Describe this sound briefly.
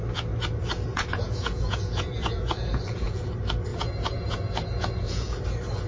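Hands working on paper at a craft table.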